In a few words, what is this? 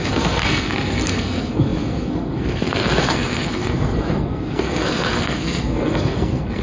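gym chalk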